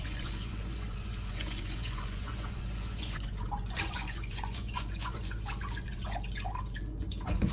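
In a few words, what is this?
pouring water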